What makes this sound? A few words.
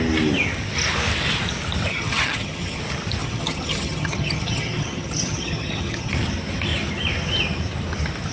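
bird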